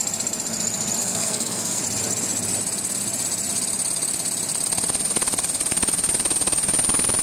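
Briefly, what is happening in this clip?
Jumbo-roll paper slitting and rewinding machine running with a steady mechanical din.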